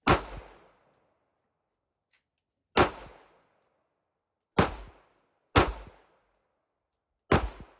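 Taurus G3c 9mm pistol firing five single shots at uneven intervals, each report followed by a short echoing tail.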